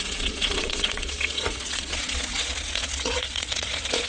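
Sliced garlic sizzling in hot oil in a wok: a steady hiss with small crackling spatters, and a metal ladle stirring and scraping the pan now and then.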